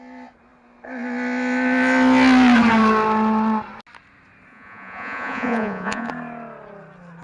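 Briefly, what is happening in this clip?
Rally cars passing one after another at speed, engines revving high and dropping through gear changes as each goes by; about four passes, loud as each car reaches the spot, with sudden breaks between some of them.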